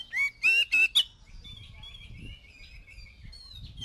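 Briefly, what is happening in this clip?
Male Oriental magpie-robin singing.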